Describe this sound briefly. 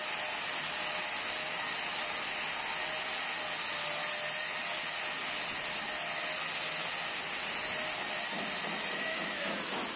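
Electric angle grinder running at full speed against the edge of a granite slab: a steady high whine with a grinding hiss.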